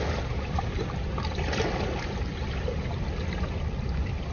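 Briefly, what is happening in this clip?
River water flowing steadily past the rocks of the bank, an even, unbroken noise.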